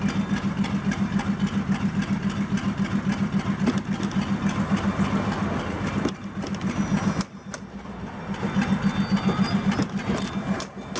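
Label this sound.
locomotive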